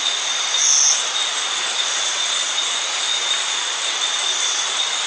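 A steady, high-pitched chorus of insects, pulsing a few times a second, with a couple of short, higher chirps near the start.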